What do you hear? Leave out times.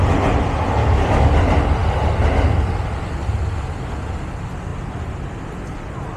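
A train passing close by.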